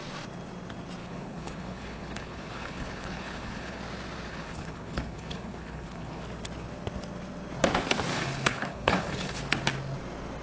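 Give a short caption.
Steady machinery hum in a commercial bakery.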